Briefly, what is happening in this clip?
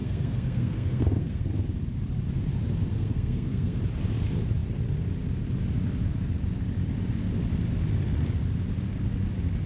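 Motorcycle engines running in a slow group ride, heard from on board one of the bikes, with a steady low drone and engine notes that rise and fall with the throttle.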